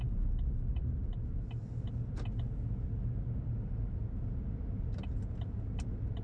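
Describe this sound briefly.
Car engine and tyre rumble heard from inside the cabin as the car pulls away.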